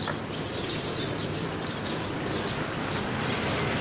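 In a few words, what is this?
birds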